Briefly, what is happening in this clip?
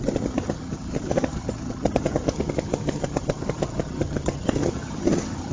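Trials motorcycle engine running at low revs down a steep descent.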